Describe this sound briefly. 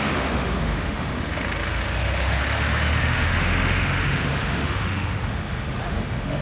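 A city bus's diesel engine running as the bus pulls in and turns, with passing car traffic.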